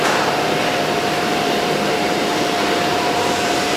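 Thermoforming machine running: a steady rush of air, like a blower, with a constant whine held through it.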